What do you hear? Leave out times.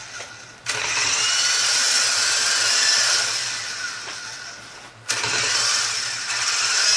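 Syma S032G radio-controlled toy helicopter's motors and rotor blades whining as the throttle is worked.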